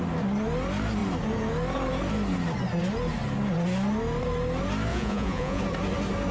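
Toyota 86 drift car powered by a Nissan GT-R R35 twin-turbo V6, drifting with its revs rising and falling over and over, about once a second, with tyres squealing.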